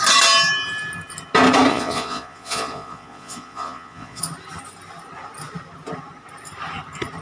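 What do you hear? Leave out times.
A metal kadhai clanking onto a gas stove's burner grate.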